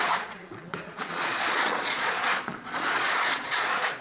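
Sandpaper rubbed by hand along the cut curved edge of a plasterboard panel in repeated rasping strokes, smoothing the saw cut.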